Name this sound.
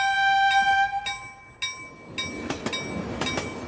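train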